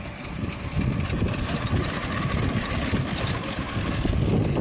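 Miniature railway train running past: a small red locomotive hauling riders in passenger cars, with a steady low rumble from the train on the track.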